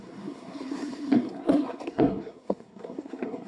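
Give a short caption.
Knocks and clatter of hard parts being handled.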